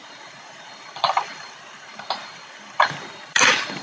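Five short, sharp clicks from someone working a computer at the desk: a close pair about a second in, two single ones, and the loudest just before the end.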